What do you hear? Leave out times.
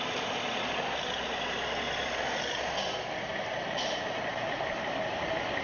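Steady engine-like running sound of RC scale model tractors, mixed with the constant din of a busy exhibition hall.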